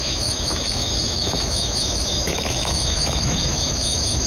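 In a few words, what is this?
insects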